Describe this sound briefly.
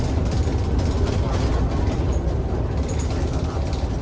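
Cummins ISBe185-30 diesel bus engine running with a steady low rumble, mixed with road noise and the continual small rattles of the bus body.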